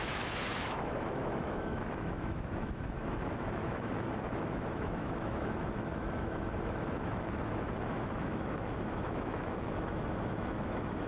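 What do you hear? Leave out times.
Onboard sound of a Skywalker 1900 electric RC motor glider in flight: a steady rush of wind over the airframe and microphone, mixed with the drone of its electric motor and propeller.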